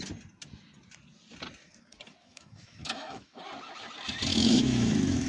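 Carburetted Lada four-cylinder engine starting after a series of sharp clicks. It catches about three and a half seconds in, revs up loudly for a moment, then settles into a steadier idle.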